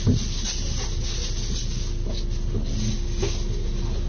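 Bus running, heard from inside the cabin: a steady engine rumble and hum with a hiss over it, a few light rattles and knocks, and one louder thump just after the start.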